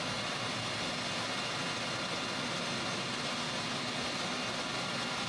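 Hanwha XD26II Swiss-type CNC sliding-headstock lathe running while machining: a steady, even mechanical whir and hiss with no separate knocks or changes.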